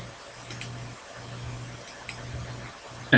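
A few faint computer mouse clicks, spaced about a second apart, over a faint low hum. A man's voice starts right at the end.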